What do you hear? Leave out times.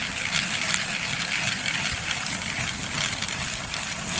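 Powered ice auger running steadily as it drills a fishing hole through lake ice.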